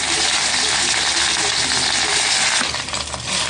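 Fish roe sizzling as it fries in hot oil in a kadhai, stirred with a spatula. The loud sizzle eases about two and a half seconds in.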